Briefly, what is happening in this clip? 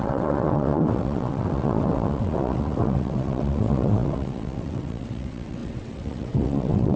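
Thunder during a thunderstorm.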